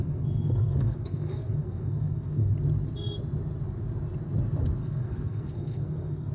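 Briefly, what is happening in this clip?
Hyundai Grand i10 Nios heard from inside the cabin while cruising in fourth gear with the accelerator eased off on a gentle downhill: a steady low engine and road rumble with a few soft thumps.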